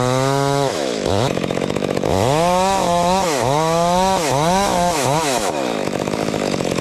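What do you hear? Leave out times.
Big Stihl chainsaw with a 36-inch bar.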